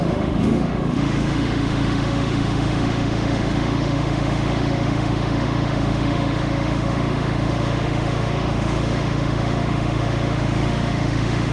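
Cub Cadet XT1 riding lawn mower's engine running loud and steady at a constant speed.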